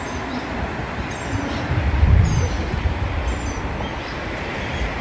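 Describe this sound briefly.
Birds chirping over the fading running noise of a Sydney Oscar H-set electric train pulling away from the platform.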